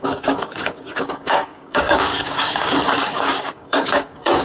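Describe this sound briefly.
Metal spoon stirring and scraping a thick bread, milk and jaggery halwa mixture around a stainless steel pan, with frequent clinks of the spoon against the pan. The strokes are uneven and broken by a few short pauses.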